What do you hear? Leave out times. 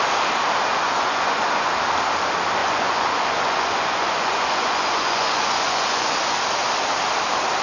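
Steady wash of city road traffic noise, an even hiss with no single vehicle standing out.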